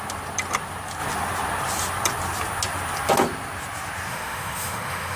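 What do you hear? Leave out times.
Two-piece metal handle of a Pittsburgh 4-ton floor jack being fitted together and handled: light clicks and knocks.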